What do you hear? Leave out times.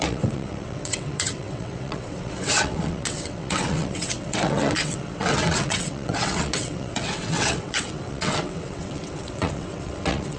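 Two metal spatulas chopping and scraping ice cream base on a stainless steel cold plate for rolled ice cream: irregular sharp metal taps and scrapes as the mixture freezes into thick clumps.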